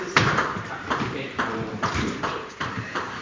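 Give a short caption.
Table tennis balls clicking, many irregular hits of ball on bat and table from several tables in play at once.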